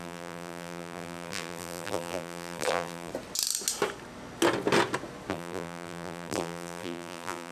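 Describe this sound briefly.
A cardboard box opened with a box cutter.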